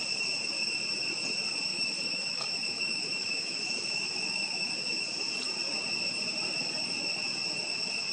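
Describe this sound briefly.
Steady high-pitched drone of an insect chorus.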